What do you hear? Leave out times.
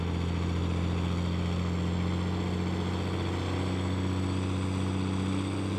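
Fendt Favorit 824 tractor's six-cylinder turbo diesel running hard and steady on a dynamometer.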